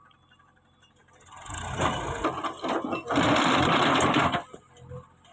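JCB 3DX backhoe's steel bucket digging into rocky soil: a dense rattling and grating of stones and earth against the bucket. It starts about one and a half seconds in, is loudest around the middle and dies away near the end.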